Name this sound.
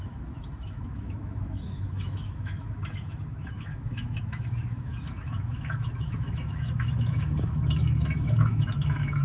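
pouring liquid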